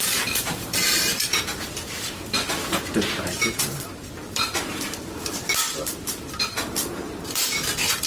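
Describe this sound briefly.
Clinks and rattles of metal and charcoal as a red-hot steel plough-disc blade is drawn out of a charcoal forge and set on a steel post anvil.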